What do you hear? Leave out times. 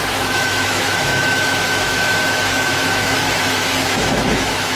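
Steady hum and hiss of a pot of pasta boiling on an electric hob.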